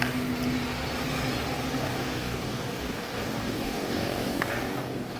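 Steady low hum of a running engine, with a couple of faint clicks.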